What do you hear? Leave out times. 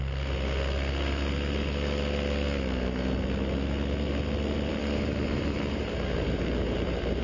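Paramotor engine and propeller running steadily.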